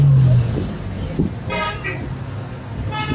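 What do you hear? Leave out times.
Car travelling with loud wind buffeting and road noise at the microphone. After a sudden break it gives way to quieter street traffic.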